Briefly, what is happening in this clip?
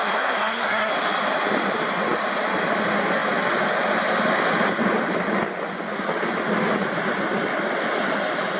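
Airbus A350-900's Rolls-Royce Trent XWB turbofan engines running at low taxi thrust: a steady jet rush with a high whine.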